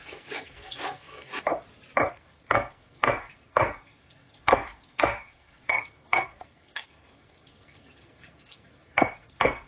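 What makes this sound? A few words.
chisel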